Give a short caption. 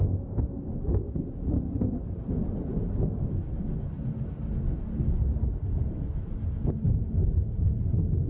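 Thunderstorm: a loud, continuous low rumble of thunder that swells and eases without any sharp crack.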